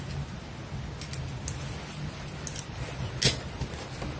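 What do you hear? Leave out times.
A handful of short, sparse metal clicks from a key working in a brass Miller six-lever padlock.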